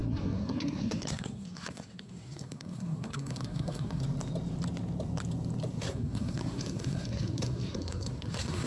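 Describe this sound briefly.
Car engine and road hum heard from inside the cabin.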